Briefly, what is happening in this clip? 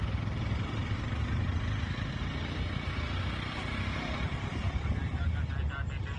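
Busy city road traffic with vehicle horns.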